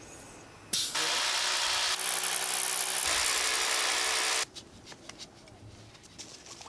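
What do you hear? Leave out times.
Compressed-air blowgun blowing rock dust out of a drilled blast hole in a boulder, in two long hissing blasts.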